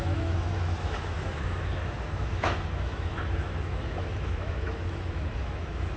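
Steady low outdoor rumble with no clear single source, and one sharp click about two and a half seconds in.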